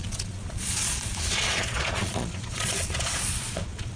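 Hardcover picture book being opened and its pages turned: faint paper rustling in several short bursts, with a few light ticks of handling.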